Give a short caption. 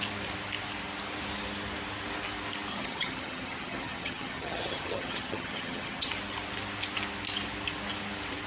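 Eating sounds.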